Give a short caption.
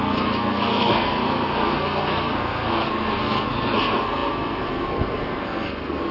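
A steady engine drone with a low hum.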